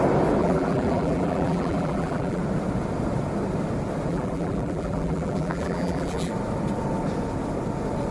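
Moscow Metro train rumbling away into the tunnel, its noise slowly fading to a steady low station hum.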